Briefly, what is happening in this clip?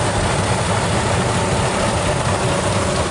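Ford 4.6-litre Triton V8 in a 1997 F-150 idling steadily under an open hood.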